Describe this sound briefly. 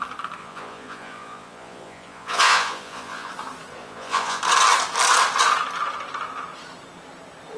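Plastic toy car rattling and clattering as its wheels are pushed across a ceramic tile floor.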